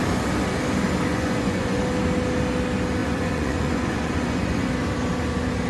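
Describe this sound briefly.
Horizontal hydraulic baler running with a steady mechanical hum and drone, its motor-driven hydraulic power unit and conveyor at work.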